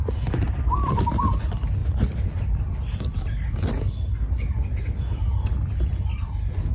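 A short warbling whistle about half a second in, over a steady low rumble, with a few soft clicks and a brief rustle.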